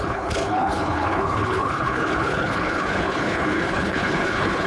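SilverCrest SKM 600 A1 stand mixer's 600 W motor running with no tool fitted. Its whine rises in pitch as the speed dial is turned up about half a second in, holds steady, then falls away near the end as the dial is turned back. The owner hears an unpleasant noise from somewhere inside it and does not like it.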